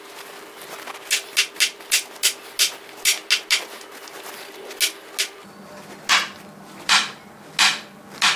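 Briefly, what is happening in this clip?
Chef's knife chopping porcini mushrooms on a wooden cutting board.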